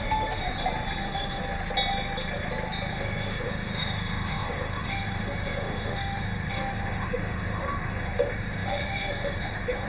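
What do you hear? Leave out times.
Many bells on a large flock of goats ringing and clinking without a break as the herd walks along, with a few louder clanks, over a steady low rumble.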